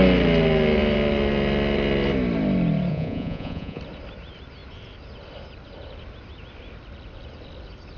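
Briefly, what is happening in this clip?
Paramotor engine running, its pitch rising and falling with the throttle.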